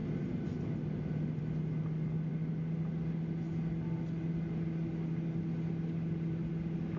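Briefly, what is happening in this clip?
Cabin noise of a jet airliner taxiing: the turbofan engines' steady hum with a rush of air.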